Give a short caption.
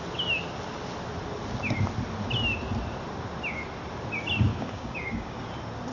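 A small bird calling from the trees.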